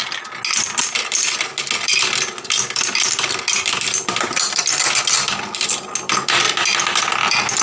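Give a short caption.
Marbles rolling and clattering down a HABA wooden marble-run slope, knocking against wooden pegs and blocks and dropping through onto the track below, a dense stream of clicks and knocks.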